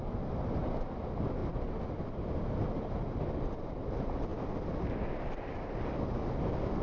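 Steady wind buffeting the microphone and riding noise as a Daymak PitHog Max electric bike rolls along a gravelly road shoulder. The motor is not heard over the wind.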